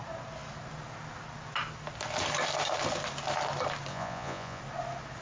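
Broken pieces of white chocolate tipped and scraped from a container into a saucepan of milk and cornstarch: a knock just before two seconds in, then about two seconds of clattering and scraping as the chunks tumble in.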